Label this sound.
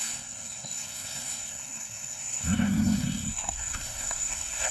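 lion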